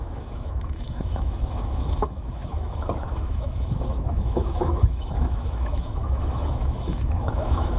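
A spinning reel being cranked against a bent rod while fighting a hooked fish, with a few short high-pitched zips of the drag giving line. Under it runs a steady low rumble.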